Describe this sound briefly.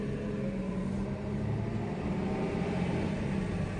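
City street traffic heard from a car driving slowly: a steady engine and tyre rumble, with a city bus's engine running alongside.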